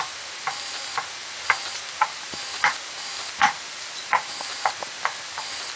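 Footsteps on hard steps: sharp clicks about two a second, growing louder to the loudest about three seconds in, then fading.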